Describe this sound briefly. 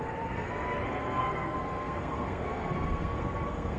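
Boeing 737 MAX 8's CFM LEAP-1B turbofan engines spooling up for takeoff.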